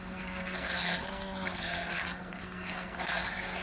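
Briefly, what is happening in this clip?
Electric brush cutter running steadily through dense, tall weeds, its motor hum sagging briefly in pitch again and again as the cutting head bites into the growth, over the swish of cut grass.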